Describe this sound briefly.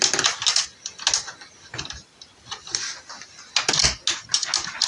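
Wooden frame of a homemade mesh fish-drying box being handled: a run of sharp clicks, knocks and clatter in clusters.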